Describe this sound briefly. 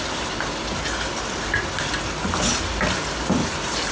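Mutton and spice masala frying in oil in a karahi, sizzling steadily while a wooden spatula stirs and scrapes the pan, with scattered light knocks. This is the bhuna stage, the masala being fried until the oil rises to the top.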